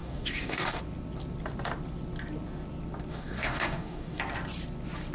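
Small sharp clicks and light rattles of a pair of eyeglasses being handled and unfolded, scattered through, the loudest about half a second in and again about three and a half seconds in, over a low room hum.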